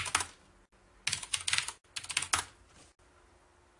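Typing on a computer keyboard: three short bursts of quick keystrokes about a second apart.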